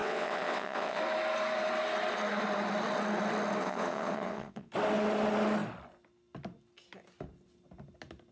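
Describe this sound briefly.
Stainless stick (immersion) blender running in a tub of cold process soap batter, blending the oils and buttermilk lye solution together: a short blip.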